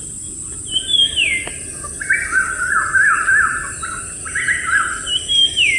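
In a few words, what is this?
birds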